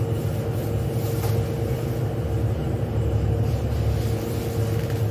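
Steady factory machinery drone: a constant low rumble with a fixed hum tone running over it.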